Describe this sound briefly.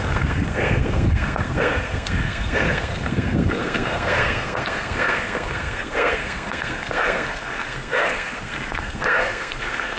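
Mountain bike tyres crunching and rattling over a loose, rocky gravel track in uneven crackles.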